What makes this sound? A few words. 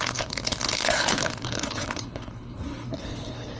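pack wrapper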